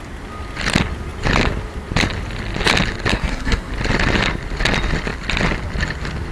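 Bicycle knocking and rattling as it rolls over an uneven path: a run of about nine sharp knocks, roughly one every half to two-thirds of a second, starting about half a second in, over a low rumble.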